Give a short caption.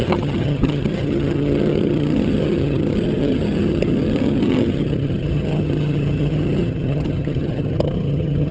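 KTM 530 XC-W dirt bike's single-cylinder four-stroke engine revving up and falling back again and again while riding a rocky trail, with the clatter and knocks of the bike over rough ground.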